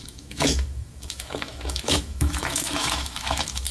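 Hands squeezing and stretching a large blob of clear slime mixed with makeup: two sharp pops, the louder about half a second in and another about two seconds in, then a run of fast sticky crackles as the slime is pulled apart.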